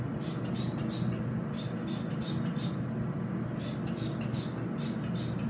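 Hairbrush strokes through long hair: quick scratchy swishes of the bristles, about two to three a second, pausing briefly about halfway through.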